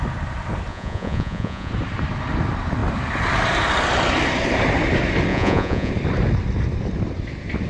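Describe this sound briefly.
Wind buffeting the microphone over footsteps on a gravel track.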